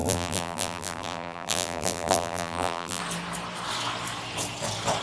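Hands and a blade scraping and rubbing the skin of a black pomfret on a steel cutting table: a run of irregular short scrapes and clicks, busiest at the start and again near the end.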